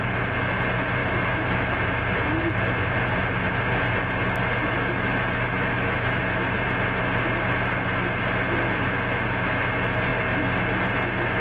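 A loud, steady hum and hiss with several steady tones, unchanging throughout.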